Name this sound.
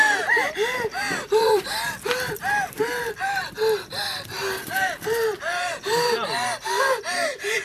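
woman's voice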